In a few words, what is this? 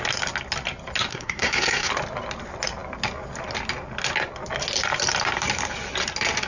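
marble machine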